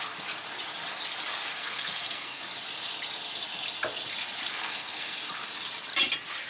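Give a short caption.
Kitchen tap water running steadily into a sink.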